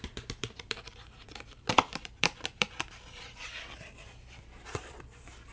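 Quick, light tapping that fades out, then a few sharper taps and a soft papery rustle from handling tarot cards and paper.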